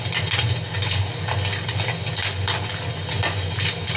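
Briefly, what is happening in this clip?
Fire crackling in a fireplace: irregular pops and snaps over a steady low background.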